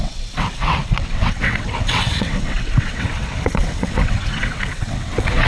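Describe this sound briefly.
Kayak paddle being handled, knocking and clicking irregularly against the plastic sit-on-top kayak, with some water splashing.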